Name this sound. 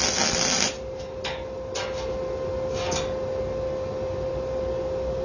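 welder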